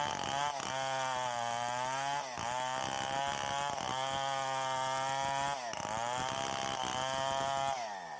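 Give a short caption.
Two-stroke chainsaw running at high revs while cutting wood.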